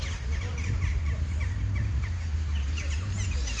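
Birds chirping over and over, several calls overlapping, over a steady low rumble.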